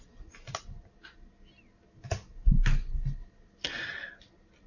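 Trading cards being handled and set down on a table: a few soft clicks and taps, a low thump about two and a half seconds in, and a brief sliding rustle near four seconds.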